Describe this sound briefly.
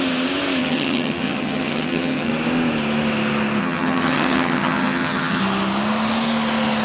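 Pro Stock pulling tractor's turbocharged diesel engine running flat out under load, its pitch wavering up and down.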